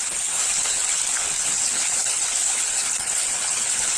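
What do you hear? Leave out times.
Chopped onion frying in hot oil in a stainless steel kadai.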